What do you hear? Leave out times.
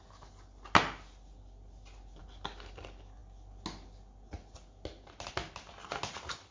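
Plastic Blu-ray case being handled and opened.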